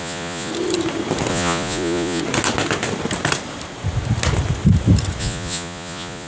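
Domestic pigeons cooing in short low calls, then a sudden flurry of clicks and loud wing flapping close by, about two and a half to five and a half seconds in.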